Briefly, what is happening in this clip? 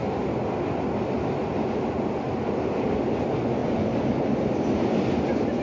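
Vintage R1/R9-series New York subway car running along the track, heard from inside the car.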